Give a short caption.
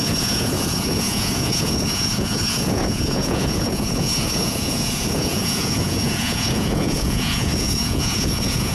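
Business jet's turbofan engines idling steadily while the jet stands on the ramp: a constant high whine over a broad rush.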